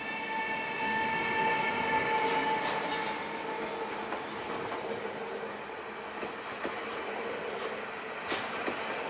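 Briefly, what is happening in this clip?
Pesa Elf 2 (48WEc) electric multiple unit running past at close range, its traction drive whining in several steady tones over the running noise of wheels on rail.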